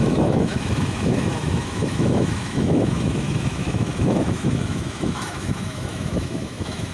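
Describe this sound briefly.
A vehicle engine running steadily while travelling along a road, with wind buffeting the microphone in irregular gusts.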